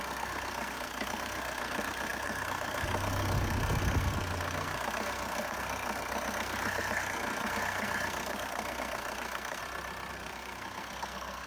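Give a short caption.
Renault Master's 2.2 four-cylinder diesel (G9T722) idling with an even diesel clatter.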